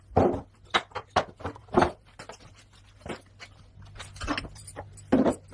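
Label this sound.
spice jars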